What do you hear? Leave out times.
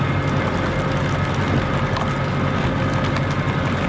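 Tractor engine running steadily while towing a loaded muck trailer, its note shifting a few times.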